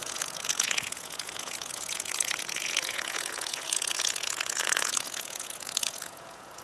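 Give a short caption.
A person urinating outdoors.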